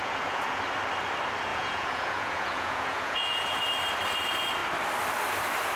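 Steady hiss and rumble of vehicle noise. From about three seconds in, a high steady tone sounds for about a second and a half.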